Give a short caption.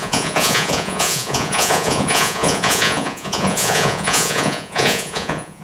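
Rapid, irregular metallic clicking and rattling from bolts, nuts and steel brackets being handled and tightened as a rack is fastened to a tow-behind sprayer.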